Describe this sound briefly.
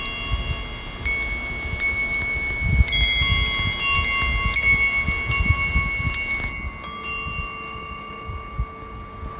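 Cast bronze wind bells struck by their clappers, each strike ringing on in long steady tones. Strikes come in clusters.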